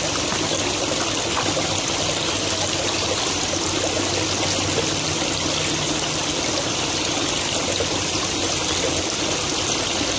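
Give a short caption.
Shallow creek water running and trickling steadily over leaves and stones.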